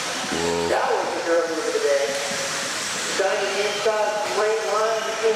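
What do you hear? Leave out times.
Several electric RC buggies with 17.5-turn brushless motors racing on a dirt track, their motor whines rising and falling with throttle over a steady hiss of tyres and drivetrains.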